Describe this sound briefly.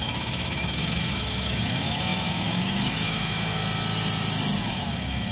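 Small electric motor and circular blade of a homemade mini table saw: a couple of clicks.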